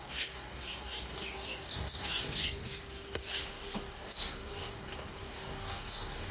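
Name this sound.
sparrow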